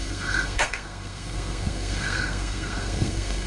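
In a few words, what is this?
click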